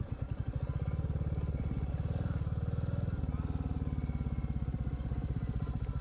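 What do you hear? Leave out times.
Royal Enfield Classic 350's single-cylinder engine running steadily as the motorcycle is ridden along a rough dirt track, heard from the rider's seat.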